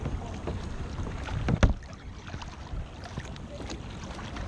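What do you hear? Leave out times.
Kayak paddling on open sea: paddle blades dipping and splashing and water lapping at a sit-on-top kayak's hull, with wind buffeting the microphone.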